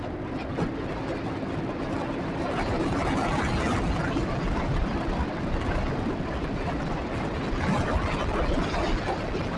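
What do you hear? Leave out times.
Motorcycle on the move, heard as a steady low wind rumble on the microphone over the engine note.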